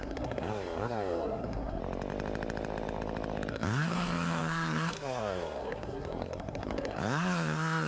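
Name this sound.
chainsaw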